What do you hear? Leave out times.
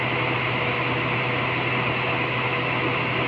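Steady drone of running machinery, an even hum with a noisy hiss over it that does not change.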